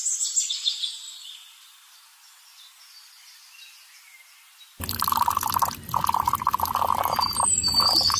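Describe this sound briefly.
Small birds chirping and tweeting on and off.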